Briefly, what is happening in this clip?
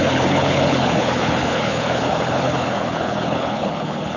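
Side-by-side UTV engine running at high revs as it ploughs through a mud bog.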